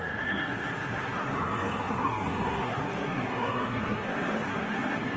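Fire apparatus siren on a slow wail. The pitch rises to a held high note, slides slowly down over about three seconds, then climbs again about three seconds in, over steady road noise.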